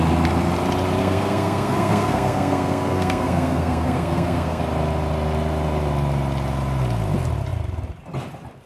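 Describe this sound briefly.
Timberjack 225 cable skidder's diesel engine running under load as the machine drives through the woods.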